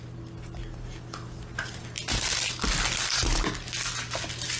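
Packaging crinkling and rustling as it is handled by hand, in a denser run of about a second and a half starting a little after two seconds in, with lighter handling noises before it.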